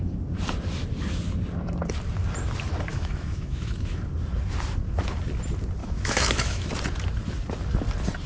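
Footsteps of a hiker walking on a dirt and rock forest trail, an irregular run of soft steps over a steady low rumble on the microphone, with a louder brushing rustle about six seconds in.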